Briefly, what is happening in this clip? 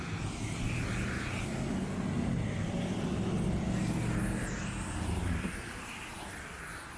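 A heavy engine drone passing by.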